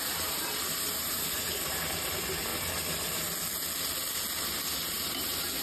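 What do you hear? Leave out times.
Fish curry masala sizzling steadily in an aluminium pot.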